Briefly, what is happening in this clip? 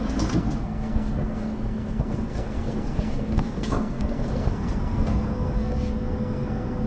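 A 1987 Duewag/Kiepe B80D Stadtbahn light-rail car running with a steady low rumble.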